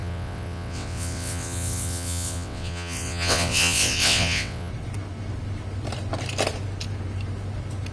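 Rustling, scraping and sharp clicks as small die-cast toy cars are handled, loudest for about a second and a half near the middle, with a few more clicks later and a steady low hum underneath.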